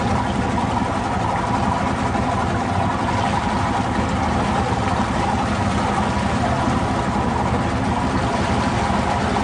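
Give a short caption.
Boat engine running steadily, a constant drone with a low hum.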